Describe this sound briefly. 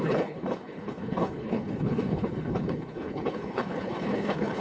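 Metre-gauge passenger train running, heard from an open coach window.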